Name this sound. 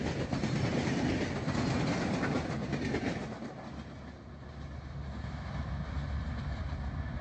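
passenger train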